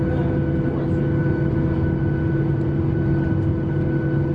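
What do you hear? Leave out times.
Cabin noise of a Boeing 737-800 taxiing, heard from a window seat over the wing.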